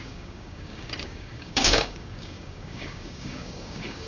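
A door shutting with a single short, loud thud about two seconds in, with a few faint taps around it.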